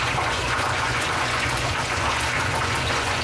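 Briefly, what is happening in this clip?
Karaage (Japanese fried chicken) deep-frying in a pot of hot oil: a steady, dense crackling sizzle with a few louder pops.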